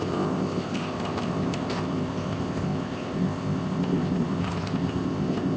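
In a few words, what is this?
background noise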